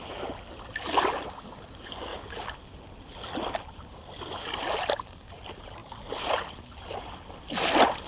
At Amager Strandpark, Copenhagens modern beach site, where the sand is of concrete and the view goes out to aeloic offshore power plants and incoming airplanes to Kastrup Airport, the waves are waves are waves.